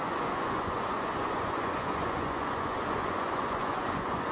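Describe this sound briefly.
Rushing mountain creek.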